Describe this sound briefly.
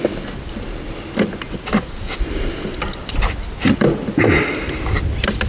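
Tools, metal clips and an electrical cord being handled in and around a plastic bucket.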